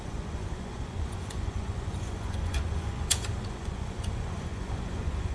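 A few sharp plastic clicks, the loudest about halfway through, as cable connectors on the main board of an HP Color LaserJet Pro MFP M181fw are handled, over a steady low hum.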